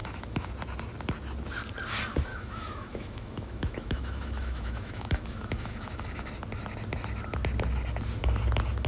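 Stylus tapping and scratching on a tablet screen during handwriting: a faint, irregular scatter of small clicks over a low hum.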